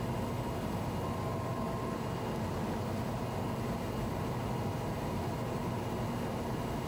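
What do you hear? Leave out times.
Cessna Grand Caravan EX's single turboprop engine and propeller droning steadily, heard inside the cockpit on final approach: a loud, unchanging rush with steady humming tones.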